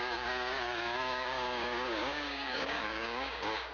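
Hillclimb dirt bike engine revving hard at high rpm as it climbs a steep dirt slope. The revs waver throughout and dip twice, about halfway through and near the end, then pick up again.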